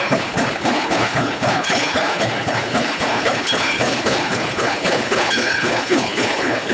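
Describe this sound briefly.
Steam locomotive approaching and rolling slowly past at close range, with a fast, even beat running throughout.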